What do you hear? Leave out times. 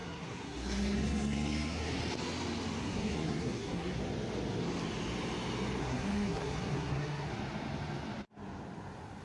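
City bus diesel engines running at the kerb and pulling away.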